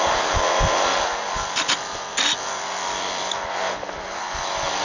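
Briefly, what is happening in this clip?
Air impact wrench running against the bolts of a plow frame.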